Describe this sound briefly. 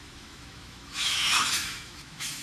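A man straining with effort.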